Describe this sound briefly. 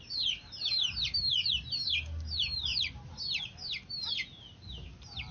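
Rapid high-pitched peeping.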